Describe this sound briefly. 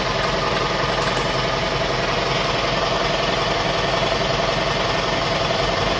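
Mitsubishi Fuso Canter's 4P10 four-cylinder diesel engine idling steadily, heard from inside the cab.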